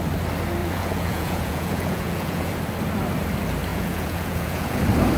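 Sea surf washing against a rocky shore, with wind buffeting the microphone as a steady low rumble; it swells louder near the end as a bigger wave surges in.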